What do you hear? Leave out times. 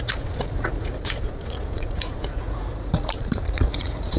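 Close-up chewing of a mouthful of fried flat rice noodles.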